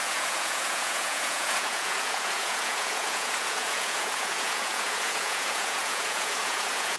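Mountain stream rushing and splashing over rocks, a steady full rush that drops sharply to a much fainter hiss near the end.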